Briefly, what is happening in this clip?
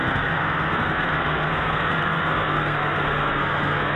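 JRC H8C quadcopter's four motors and propellers whirring steadily in flight, recorded loud and close by its onboard camera: a steady low hum and a higher whine over a rushing wash of prop noise.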